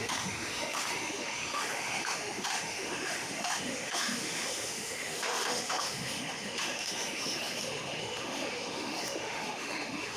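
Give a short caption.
A stream running steadily, with irregular sharp knocks and cracks as a long dry-cut bamboo pole and bamboo debris are handled.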